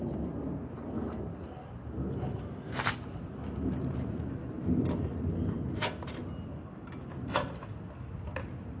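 Metal clicks and knocks from a dual carburetor being handled and fitted onto a petrol generator's engine, with a few sharp clicks about two and a half, five and a half and seven seconds in, over a low rumble.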